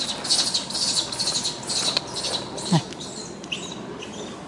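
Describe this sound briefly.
Birds chirping in quick runs of sharp, high notes, several bursts over the first two-thirds and fainter after, over a faint outdoor background hiss.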